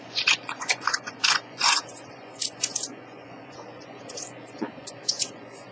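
Ceramic watch bracelet links clicking and clattering against each other and the hard tabletop as the watch is picked up and handled: a quick run of sharp clicks about half a second in, then scattered lighter clicks.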